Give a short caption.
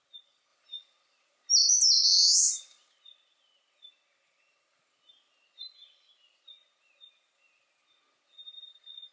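Eastern crowned warbler singing.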